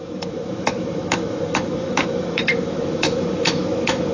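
Hand hammer striking a red-hot 1084 steel bar on an anvil, about two even blows a second, drawing out a knife blade's point. A steady hum runs underneath.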